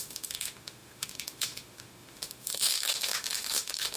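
Foil wrapper of a Pokémon card booster pack crinkling as it is opened: short crackles at first, a near-quiet pause, then a louder burst of crinkling from about two and a half seconds in.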